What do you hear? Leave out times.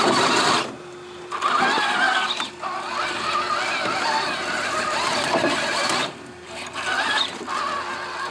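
Axial SCX6 1/6-scale RC rock crawler's electric motor and gears whining as it climbs, the pitch rising and falling with the throttle.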